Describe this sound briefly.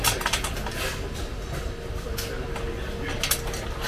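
Scattered clicks, light knocks and rattles of a hex key on a mount bolt and of a metal MOLLE grid panel being lifted and positioned.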